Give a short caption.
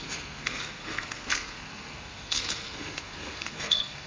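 A dachshund tearing at a coconut with its teeth, stripping the husk.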